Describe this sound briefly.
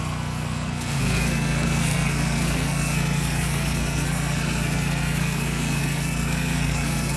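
Pressure washer running steadily, its high-pressure water jet hissing against stone steps.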